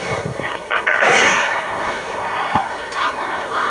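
Distant players' voices calling out across an outdoor soccer field. About a second in there is a short, loud burst of noise with a couple of sharp strokes.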